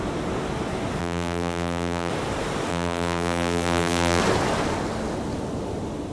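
Surf washing on a shore, with wind, as a steady rushing noise that swells to a peak about four seconds in and eases off near the end.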